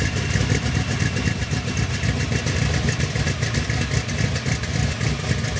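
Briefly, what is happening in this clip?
Ford 429 V8 in a 1951 Ford F-1 pickup running, newly got running, with the throttle worked.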